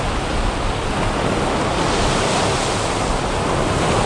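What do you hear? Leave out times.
Sea surf breaking on a sandy beach.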